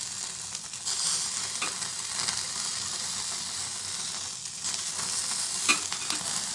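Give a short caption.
Gas stove burner flame hissing steadily while marinated cauliflower on metal skewers sizzles as it roasts directly in the flame. A few light clicks.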